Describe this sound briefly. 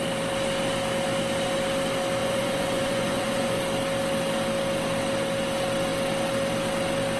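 Milling machine spindle running steadily with a 5 mm twist drill cutting tapping holes into a cast bearing block, under a steady motor hum.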